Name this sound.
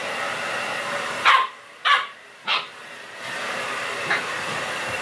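dog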